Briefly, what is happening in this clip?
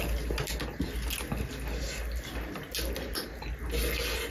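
Close-up mukbang eating sounds: wet squishing as rice is mixed with curry and dal by hand on metal plates, with chewing and many small scattered clicks and smacks.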